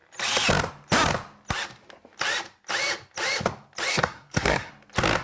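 Cordless drill run in short trigger bursts, about nine of them at roughly two a second, into a loveseat's wooden frame. The motor speeds up and winds down with each squeeze.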